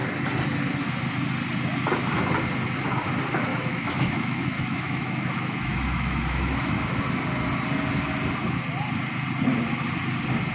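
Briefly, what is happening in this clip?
An engine running steadily: a constant low hum with a faint high whine over it.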